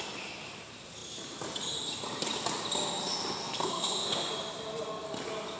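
Tennis balls struck by rackets and bouncing on an indoor hard court: a few sharp hits a second or more apart. Short, high-pitched sneaker squeaks come from the players moving on the court surface.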